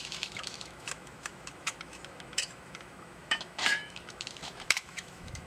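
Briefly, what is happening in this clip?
Daytona Gun AKMS airsoft rifle, an HPA-fed gas-blowback rifle on the Escort system, firing single shots and rapid short bursts, with each shot clacking as the bolt cycles.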